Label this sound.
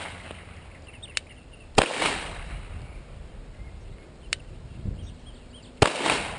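pistol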